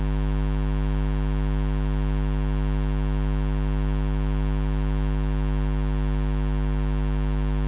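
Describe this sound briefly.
A steady, low electrical hum with a buzz above it, unchanging in pitch and level throughout.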